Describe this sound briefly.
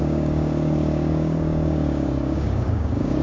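Cyclone RX3 motorcycle engine running at low revs, its pitch dipping and recovering as the bike pulls away slowly.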